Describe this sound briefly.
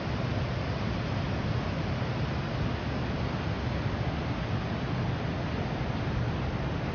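Steady rush of a mountain creek cascading over low rock ledges and tumbling through rocky rapids.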